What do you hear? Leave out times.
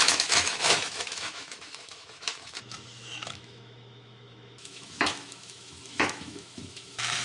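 A sequence of kitchen sounds. First a paper bag and a cardboard box rustle as they are handled.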